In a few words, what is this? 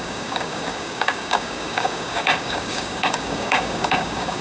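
screwdriver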